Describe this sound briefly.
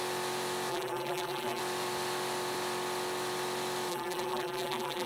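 Racing boat's engine running hard at speed, over a rush of wind and water.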